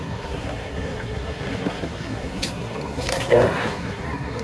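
Shallow creek water running steadily over rocks, with a couple of short splashes near the middle as a trout is handled in a landing net at the water's surface. A brief grunt-like vocal sound comes about three and a half seconds in.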